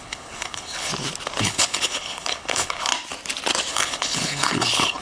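Small cardboard puzzle box being opened by hand and its contents pulled out: the cardboard and wrapping rustle and crinkle, with scattered clicks and one sharper click about two and a half seconds in.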